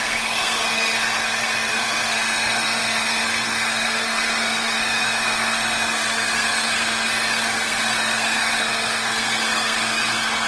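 Porter-Cable heat gun running steadily: an even rush of blown air over a constant low hum.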